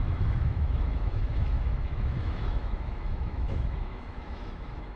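Wind buffeting the microphone while it moves along a street, giving a steady, fluctuating low rumble.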